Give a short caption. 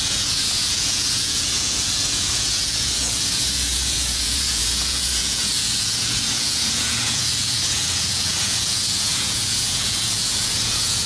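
Self-serve car wash spray wand hissing steadily as it sprays pre-soak onto a car's body, the hiss wavering as the wand sweeps across the panels.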